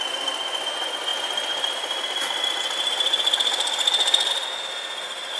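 High, steady wheel squeal from a Class 20 diesel locomotive (D8110) moving slowly toward the coaches on curved track. Its pitch rises a little, and it is loudest and flutters about three and a half to four and a half seconds in before easing off.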